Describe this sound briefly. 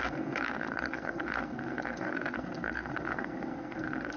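Riding noise picked up by a camera mounted on a road bike rolling on asphalt: a steady rush of wind and road noise with frequent small clicks and rattles.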